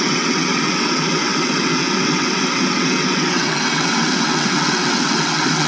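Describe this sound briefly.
Handheld gas torch burning with a steady hiss, its flame held on a copper water pipe to heat the joint for soldering.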